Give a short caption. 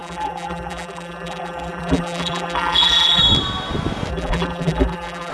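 Indoor volleyball rally: players and supporters shouting and cheering, with sharp ball strikes.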